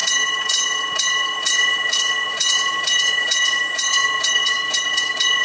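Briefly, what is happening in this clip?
Electric-bell level-crossing alarm (the old Showa-era bell type) ringing continuously with rapid, even hammer strokes on its gong: the warning that a train is approaching.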